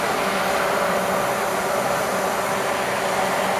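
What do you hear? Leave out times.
M62 diesel locomotive's two-stroke V12 engine running steadily under load as it hauls a freight train, growing louder as it draws near and passes close.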